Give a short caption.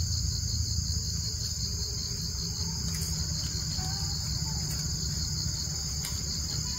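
Steady, high-pitched drone of an insect chorus in the forest, with a few faint short calls and light clicks over it.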